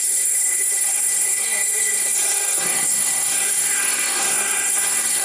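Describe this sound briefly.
Stone CNC router spindle running steadily with a water-cooled cutter grinding into a ceramic slab: a constant high whine and hum.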